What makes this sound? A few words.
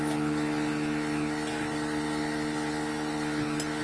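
hum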